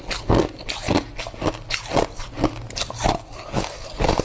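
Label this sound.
ice chewing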